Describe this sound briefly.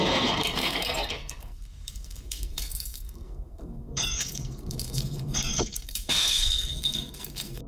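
Sound-designed crashes of breaking icicles, slowed down.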